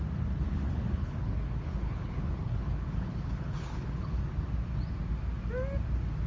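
Outdoor ambience with a steady low rumble, a single click just under four seconds in, and one short rising animal call about six seconds in.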